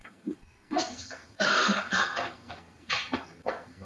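A few short bursts of faint background noise, the loudest about one and a half seconds in, coming through an open microphone on a video call; the lecturer suspects one of the microphones is still on. The bursts are short and noisy, like coughs.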